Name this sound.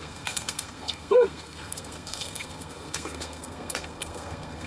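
puppy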